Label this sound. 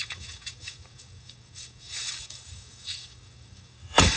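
bow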